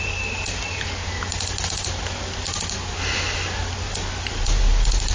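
Computer mouse clicking, mostly in quick runs of several clicks, over a faint steady hum. A low rumble comes up about four seconds in.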